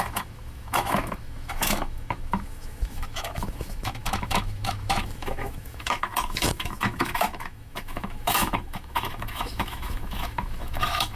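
Round metal rods being slid through holes in a line-winder machine's base block: irregular metal clicks, knocks and scraping as they are handled into place, with a few sharper knocks, the loudest about eight and a half seconds in.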